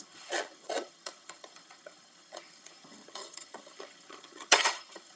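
Hands working the plastic accessory tray of a Singer 7258 sewing machine loose: a run of light plastic knocks and rattles, with one loud sharp click a little before the end.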